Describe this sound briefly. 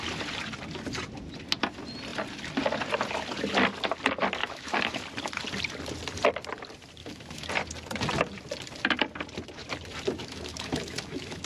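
Cast net full of live pilchards being emptied over a boat's bait well: water pouring and splashing. Later come short irregular wet slaps and taps as baitfish land and flop on the deck.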